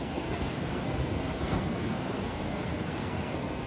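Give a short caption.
Sea waves breaking and washing up the beach, the surf rushing and swelling.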